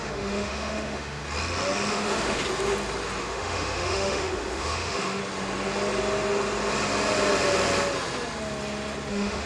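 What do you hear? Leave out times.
Cat D6K bulldozer's diesel engine running hard under load as it pushes dirt, heard close to its exhaust stack; the engine note dips and rises several times as the load changes.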